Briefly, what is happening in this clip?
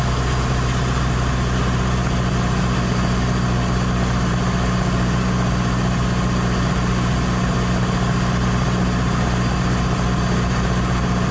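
Beechcraft Musketeer's piston engine and propeller running steadily, heard from inside the cockpit.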